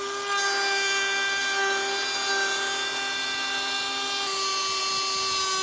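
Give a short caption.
Ryobi 18V cordless trim router running with a steady high whine as it trims the overhanging plywood gussets flush with the wooden rudder frame.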